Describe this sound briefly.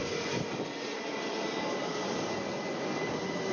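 Berner Oberland Bahn electric multiple unit running slowly along a station platform as it pulls in. Its motor whine falls steadily in pitch as it slows, over a steady high tone and wheel-on-rail noise.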